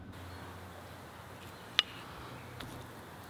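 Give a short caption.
Tableware being handled.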